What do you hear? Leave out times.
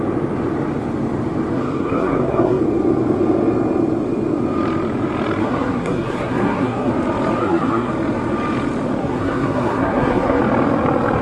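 McDonnell Douglas MD520N NOTAR helicopter hovering close by: steady main-rotor and turbine noise with a thin, steady whine above it.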